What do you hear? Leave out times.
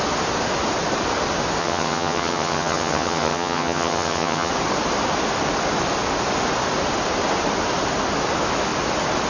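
Creek in major flood, muddy water rushing over a submerged ledge and churning into rapids; a steady, unbroken rush of water.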